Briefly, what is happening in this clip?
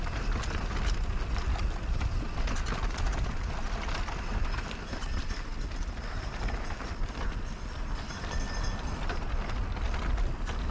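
Mountain bike riding fast down a rocky trail, heard from an on-board GoPro: a continuous heavy rush of wind over the microphone, with tyres crunching over rock and dirt and the bike rattling and clattering over bumps.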